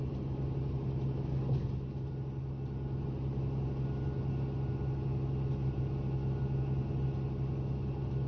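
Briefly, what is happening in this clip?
Bus engine and road noise heard from inside the cabin at highway speed: a steady low hum with its overtones.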